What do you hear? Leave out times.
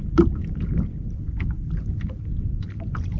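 Small wind-driven ripples lapping against a plastic kayak hull, with a steady low rumble under scattered, irregular small taps and clicks.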